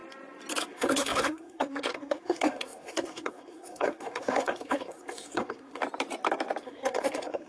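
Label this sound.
clamps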